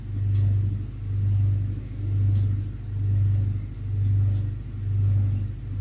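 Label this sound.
hum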